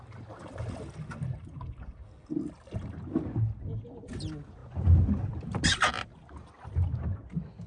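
Water lapping and knocking against the hull of a fishing boat, with uneven low thuds. A short, sharp hissing burst about five and a half seconds in is the loudest sound.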